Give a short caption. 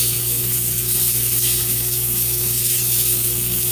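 Sausages frying in a pan, sizzling steadily with scattered small crackles, over a steady low hum.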